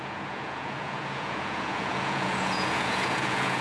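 Audi R8 e-tron electric sports car approaching, a rushing of tyre and road noise that grows steadily louder as it nears, with a faint low hum beneath and no engine note.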